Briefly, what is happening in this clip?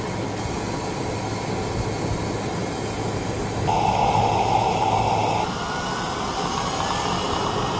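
E-Z-GO RXV electric golf cart driving under acceleration: a steady run of road and wind noise with its AC drive motor's faint whine rising in pitch.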